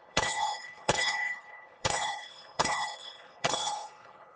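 Five shots from a Diamondback DB9 Gen 4 9mm pocket pistol, a little under a second apart. Each shot is followed by the ringing of a steel target being hit.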